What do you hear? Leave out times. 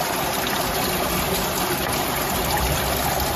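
Shallow stream water trickling steadily while a hand turns over stones under the water.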